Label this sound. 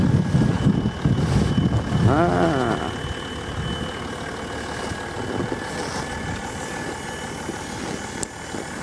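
car engine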